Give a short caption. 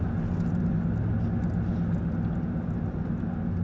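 A 1990 Chevy K1500's 5.7L 350 V8 exhaust through a muffler with no catalytic converter, heard from inside the cab while driving.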